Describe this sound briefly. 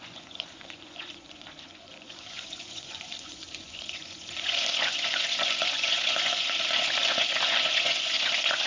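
Butter sizzling and crackling as it boils in a saucepan while being stirred with a silicone spatula, being cooked down into brown butter as its milk solids start to brown.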